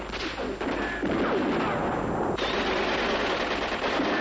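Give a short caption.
Gunfire: a dense crackle of rapid, closely spaced shots, like rifle and machine-gun fire in a firefight.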